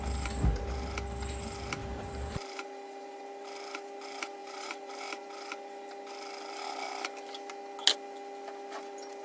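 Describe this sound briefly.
Industrial lockstitch sewing machine running in short stitching runs with a steady motor hum, while fabric is shifted by hand, giving scattered light clicks and rubbing. The machine is stitching a zip close to the fabric edge.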